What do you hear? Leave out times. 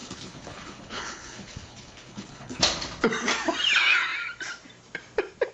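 A small appliance motor, vacuum- or blower-like, runs steadily with a loud rushing hiss and a fixed high whine.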